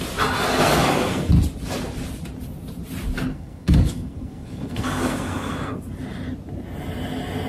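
Two dull thumps about two and a half seconds apart, a person's body and legs coming down on an exercise mat over a wooden floor while stretching, with softer movement sounds between.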